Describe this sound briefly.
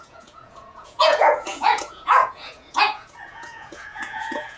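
Dogs barking.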